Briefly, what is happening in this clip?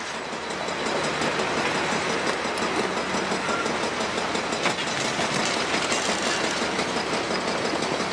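Large Cat hydraulic excavator's diesel engine running under load, with a continuous clatter and grinding of broken concrete rubble being scooped and dropped into a tipper truck's steel body.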